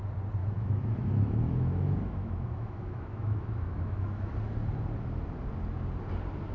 Berlin: Vermessungspunkt Friedelstraße / Maybachufer - Klangvermessung Kreuzkölln ::: 27.11.2010 ::: 13:43
Berlin, Germany, 27 November 2010